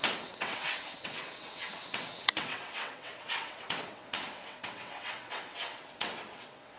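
Chalk writing on a blackboard: a string of short scratches and taps as each letter is stroked out, with one sharper tap about two and a half seconds in.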